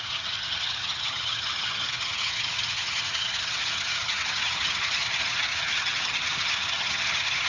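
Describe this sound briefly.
Small battery-powered toy car's electric motor and gearbox whirring steadily as it drives over asphalt on fresh batteries.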